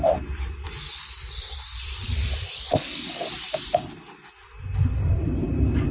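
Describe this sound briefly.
Handheld metal radiation detectors being handled and slid over a tabletop.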